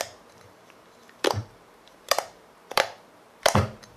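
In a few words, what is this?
slime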